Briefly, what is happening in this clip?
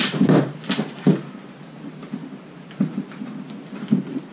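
Adhesive labels being peeled off a hard plastic case.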